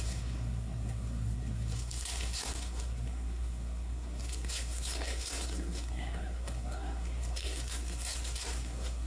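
Foil trading-card pack wrappers being torn open and crinkled by hand, in short sharp bursts a few seconds apart, over a steady low hum.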